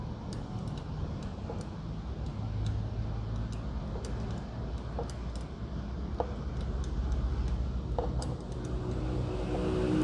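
Scattered light clicks and taps of a screwdriver and wiring being worked at a scooter's frame, over a steady low hum. A vehicle engine comes in and grows louder over the last two seconds or so.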